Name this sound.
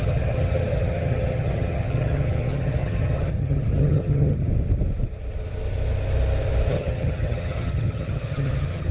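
vehicle engine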